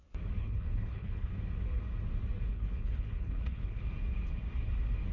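Passenger train running along the line, heard from inside the carriage: a steady, loud rumble that starts abruptly about half a second in.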